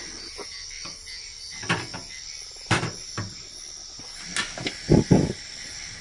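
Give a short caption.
Crickets chirping steadily, with scattered clinks and knocks of metal utensils and a pan.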